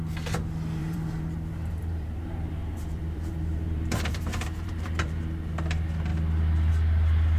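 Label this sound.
engine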